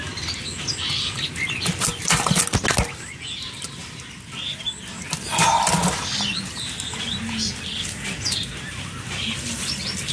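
Live fish flapping against a woven bamboo basket: a quick run of sharp slaps about one and a half to two and a half seconds in, and a shorter burst of flapping near the middle. Birds chirp faintly in the background.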